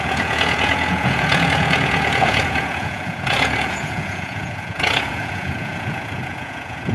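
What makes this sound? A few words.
tractor engine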